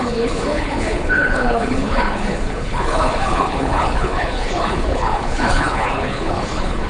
Zhongxiao E. Rd., Taipei City - Blue Line (Taipei Metro)
from Zhongxiao Xinsheng station to Zhongxiao Fuxing station, Arrive at the station and then out of the station, Binaural recordings, Sony PCM D50 + Soundman OKM II